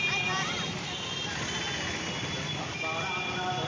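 Busy street ambience: a crowd of schoolchildren chattering as they walk, over the noise of passing road traffic.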